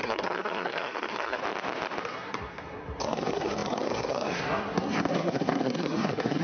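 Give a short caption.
Fireworks finale barrage: dense, rapid crackling and bangs from aerial shells and crackling stars.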